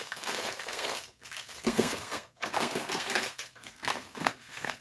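Plastic food packaging crinkling and rustling in uneven bursts as grocery items are handled, with brief pauses between handlings.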